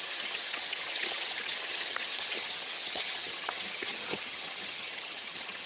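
Steady patter of rain falling on leaf litter and foliage, with scattered small ticks and one sharp click about three seconds in.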